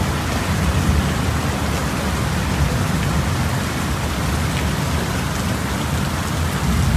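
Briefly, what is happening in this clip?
Heavy rain pouring steadily onto garden beds of wood-chip mulch, plants and grass.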